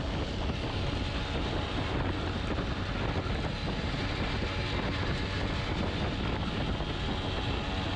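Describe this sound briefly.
Derny pacing motorbike's small engine running steadily just ahead, under heavy wind rush on the microphone.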